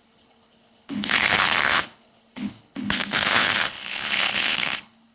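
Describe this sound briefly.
MIG welder welding a new steel section into a rusted Land Rover chassis outrigger.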